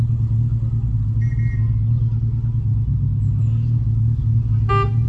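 Engine of a 'Planet' narrow-gauge locomotive running steadily with a low hum. About four and a half seconds in, a short horn toot.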